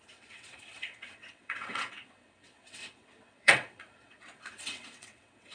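Eggs being cracked on a small metal saucepan: a few sharp clicks and knocks, the loudest a little past halfway, with a short crackle of shell about two seconds in.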